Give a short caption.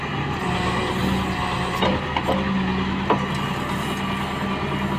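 Case backhoe loader's diesel engine running steadily while it sits stuck in soft mud.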